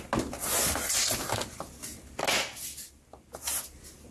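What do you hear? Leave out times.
Bottom cover of a ThinkPad T460 laptop being pressed back on by hand, its edge tabs snapping into place in an irregular run of small clicks and taps.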